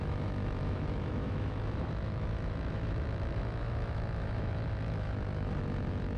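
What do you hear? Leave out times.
Champ buggy's race engine running hard under the onboard camera through a dirt-track race.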